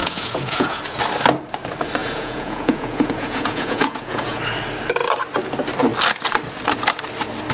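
A knife blade scraping and slitting open the top of a cardboard trading-card box, with rustling, rubbing and repeated sharp clicks and taps as the box and card packs are handled on a hard tabletop.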